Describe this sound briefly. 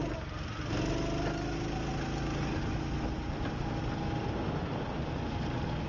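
Small go-kart engine running, heard from on board the kart, its pitch rising as it accelerates.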